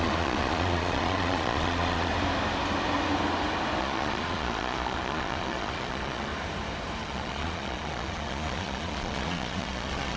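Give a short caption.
Container freight train passing through on a far track: a steady rumble of wagons.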